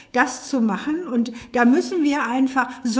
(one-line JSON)
{"title": "Wahlkreisbüro Anja Butschkau, Dortmund - Dortmund ist bunt und...", "date": "2018-02-23 12:15:00", "description": "we are joining the last minutes of an interview conversation which Andrea and Fatomata conducted for MyTide on a visit to the politician Anja Butschkau. Here Frau Butschkau, a member of the regional parliament of NRW, responds to Fatomata’s question about the participation of the Diaspora community, women in particular, in local politics...\nthe recording was produced during a three weeks media training for women in a series of events at African Tide during the annual celebration of International Women’s Day.", "latitude": "51.52", "longitude": "7.47", "altitude": "86", "timezone": "Europe/Berlin"}